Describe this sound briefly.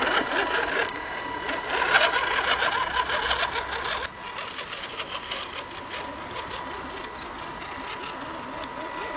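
Small electric motor and gear drive of a 1/10-scale Axial SCX10 RC crawler truck whining steadily as it crawls, with crackling and rustling as its tyres push through leaves, twigs and brush.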